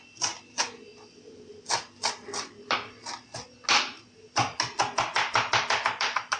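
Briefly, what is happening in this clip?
Kitchen knife chopping fresh fennel fronds on a cutting board: runs of quick, sharp taps broken by short pauses.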